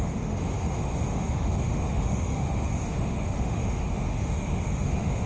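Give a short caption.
Steady outdoor night ambience: a low rumble with faint, high insect chirping.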